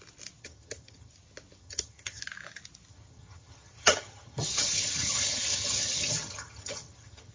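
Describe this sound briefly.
A kitchen knife chopping vegetables on a plastic cutting board: irregular knocks of the blade striking the board, some much louder than others.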